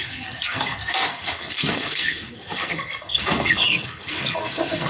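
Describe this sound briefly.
Young chickens and turkey poults giving short peeps and clucks while pecking at a pile of fresh greens, with scattered sharp clicks and rustles of beaks in the leaves.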